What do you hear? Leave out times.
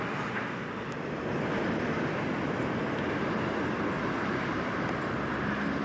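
Peterbilt semi tractor's diesel engine running as the truck rolls slowly past, with road traffic noise behind it.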